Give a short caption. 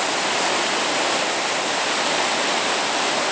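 Flood-swollen river's white water crashing over a low waterfall and through rapids: a steady, loud rush of water.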